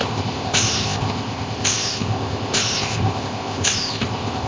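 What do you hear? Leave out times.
Vertical form-fill-seal packing machine running, making triangle sachets.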